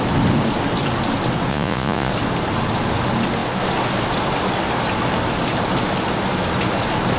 School yard
Passing Rainstorm- classified as Severe storm with wind gusts of 50 knts.
Recording made under shelter as storm passes and winds are decreasing.
Note wind gusts
FL, USA, 15 June 2014, ~15:00